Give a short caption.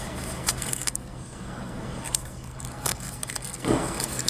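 Steady hum of store background noise, overlaid with clicks, small rattles and rustling as a plastic skeleton-hand decoration and its card price tag are handled close to the microphone.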